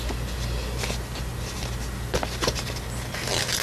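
Light taps and paper rustles from handling planner stickers: a few scattered ticks, then a quick cluster near the end, over a steady low hum.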